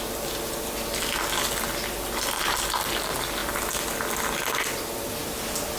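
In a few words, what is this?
water pouring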